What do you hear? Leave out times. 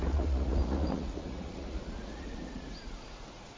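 Steady rain falling.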